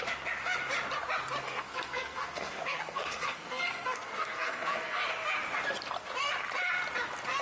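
A flock of birds calling: many short, overlapping calls throughout, with scattered sharp clicks.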